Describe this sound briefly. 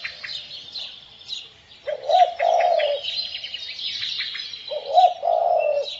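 Small birds chirping and twittering.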